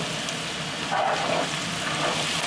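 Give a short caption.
Diced onions frying in lard in a cast-iron Dutch oven, a steady sizzle.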